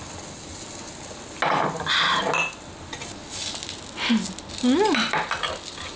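Pork belly and zucchini slices sizzling on an electric grill plate, with metal tongs clicking and scraping on the plate as the food is turned. A sharp knock comes about one and a half seconds in.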